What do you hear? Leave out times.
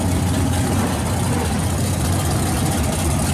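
Drag cars' V8 engines running loud. Through the first part a Chevrolet Monte Carlo SS rumbles as it rolls out of its burnout smoke.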